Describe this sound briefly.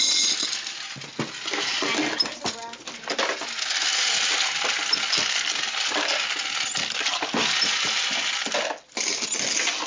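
Continuous metallic clinking and clatter of brass 9mm cases and loaded rounds as a Dillon 1100 progressive reloading press is cycled.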